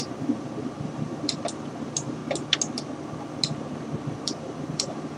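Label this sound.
computer mouse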